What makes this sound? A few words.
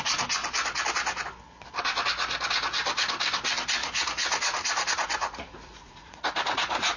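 scratch-off ticket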